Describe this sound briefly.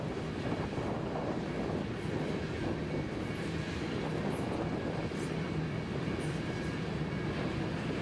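A train of loaded covered hopper cars rolling past with a steady rumble of wheels on rail and many small clicks.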